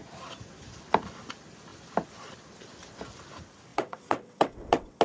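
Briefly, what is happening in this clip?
A steel cleaver chopping cooked lamb on a wooden cutting board.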